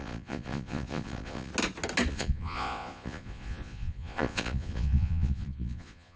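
A cloth rubbing and pressing a foil-faced sound-deadening mat onto a car door's inner sheet metal: irregular scuffing and crinkling, with a few sharper knocks against the door panel about two seconds and four and a half seconds in.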